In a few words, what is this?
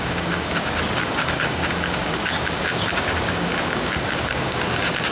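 nail-art tool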